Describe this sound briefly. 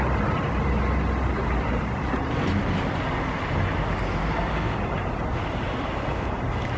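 Heavy demolition machinery running steadily outdoors, a low engine rumble under general site noise, with no distinct impacts.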